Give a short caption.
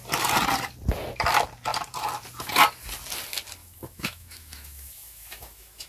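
Wet plaster being spread and scraped onto a concrete-block wall with a wooden float and by hand, in irregular scraping, smearing strokes.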